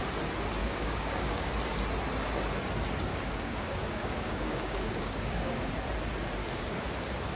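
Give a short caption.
Heavy rain falling steadily, heard from under canvas café awnings.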